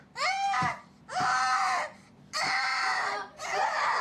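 A young girl screaming and crying: a short cry, then three longer screams in a row.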